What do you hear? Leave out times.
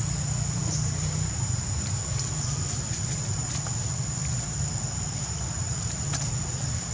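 Insects buzzing in one steady high-pitched note, with a low rumble underneath and a few faint ticks.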